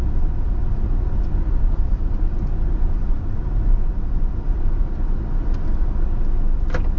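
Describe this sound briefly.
Car driving slowly over a rough, unpaved dirt road, heard inside the cabin: a steady low rumble of tyres and engine. A handful of sharp clicks stand out, spread through it.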